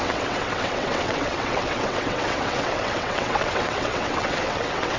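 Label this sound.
rain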